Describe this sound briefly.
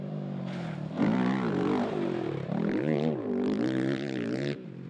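Honda TRX250R two-stroke quad engine revved hard and eased off again and again as it is ridden round a rough track, its pitch climbing and falling, with loud bursts of throttle and quieter stretches between.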